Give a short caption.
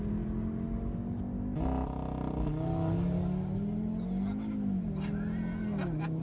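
Audi RS3's turbocharged five-cylinder engine heard from inside the cabin under hard acceleration. Its pitch climbs through the revs and drops at each gearshift, across several short clips cut together.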